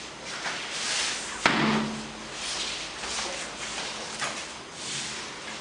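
Two grapplers in cotton gis rolling and scrambling on floor mats: fabric rustling and bodies shifting, with one sharp thud on the mat about one and a half seconds in.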